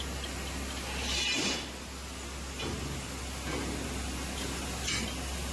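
Noisy phone video-call audio: a steady low hum and hiss, with a loud whoosh that swells and fades about one and a half seconds in and a shorter one near the end.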